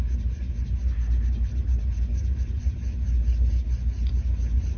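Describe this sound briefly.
Apple Pencil 2 tip stroking lightly over an iPad Pro's glass screen, faint and repeated.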